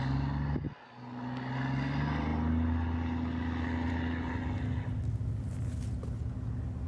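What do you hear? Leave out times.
Amphibious combat vehicle engines running on the water.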